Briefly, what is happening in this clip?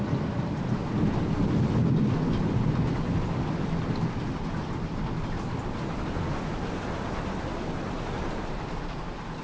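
Steady heavy rain with a low rumble of thunder underneath.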